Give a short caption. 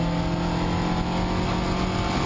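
Toyota MR2 race car engine heard from inside the cockpit, its note climbing and dropping again and again as the car accelerates, shifts and slows through the corners. A steady hiss runs underneath, and the note breaks off briefly a few times.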